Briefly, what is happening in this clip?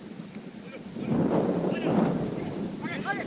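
Referee's pea whistle.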